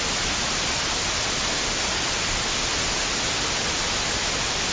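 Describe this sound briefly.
Steady, even hiss with nothing else in it, strongest in the highs: the background noise of a screen recording's microphone or audio input with no one speaking.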